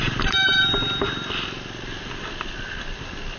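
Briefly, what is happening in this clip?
A motorcycle approaches and passes close by.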